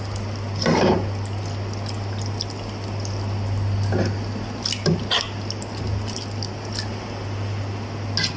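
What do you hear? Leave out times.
Chicken pieces tipped from a bowl into a pan of butter chicken curry sauce and stirred in with a metal spoon: wet squelching, with the spoon scraping and clinking against the pan.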